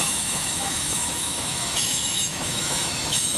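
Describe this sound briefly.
Loaded coal hopper cars rolling past on steel wheels: a steady rumble with high-pitched wheel squeal throughout and occasional clacks over rail joints.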